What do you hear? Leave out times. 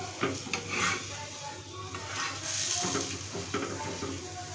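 Stuffed paratha frying in oil on a hot iron tawa, with a metal spatula scraping and knocking against the pan as the paratha is flipped and pressed down.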